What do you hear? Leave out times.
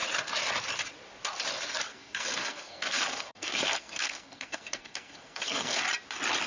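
Metal hand trowel scraping through wet concrete in quick, irregular strokes, with light metallic clinks.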